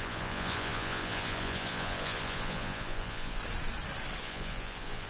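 Busy street in the rain: a steady hiss of rain and wet traffic under a low, uneven rumble of vehicles.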